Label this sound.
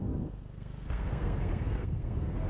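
wind noise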